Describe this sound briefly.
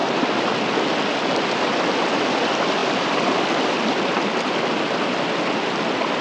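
Mountain creek rushing over rocks: a steady, even wash of running water.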